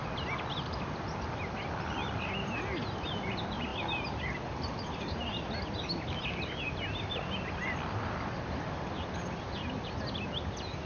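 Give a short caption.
A flock of flamingos calling continuously, many overlapping short honking and gabbling calls.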